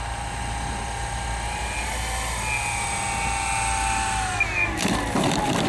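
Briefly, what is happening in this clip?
Brushless outrunner electric motor and 18-inch three-blade propeller of a large foam RC P-40 Warhawk whining at low throttle on landing approach, the pitch sagging slightly.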